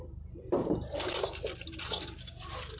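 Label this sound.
hand tools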